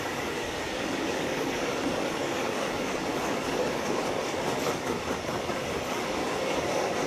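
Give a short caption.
A freight train passing.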